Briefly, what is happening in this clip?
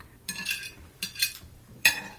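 Metal fork clinking and scraping against a plate while gathering rice noodles, with chewing in between.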